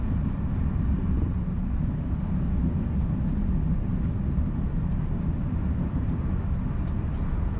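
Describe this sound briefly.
Passenger train running along the track, heard from inside the carriage: a steady, low rumble of wheels on rails.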